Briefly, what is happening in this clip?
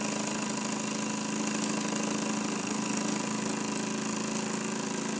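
Small Mamod toy steam engine running steadily under steam with an even whirr.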